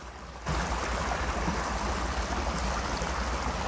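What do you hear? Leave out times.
Small woodland stream running over a low step of stones.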